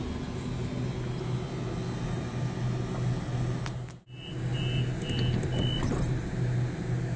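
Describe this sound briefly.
Double-deck electric suburban train standing at a platform with a steady pulsing hum.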